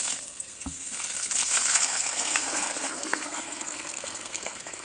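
Water pours out of a plastic bucket onto wet paving slabs. Then backwash water from a sand filter's discharge hose runs steadily into the bucket, getting stronger again about one and a half seconds in.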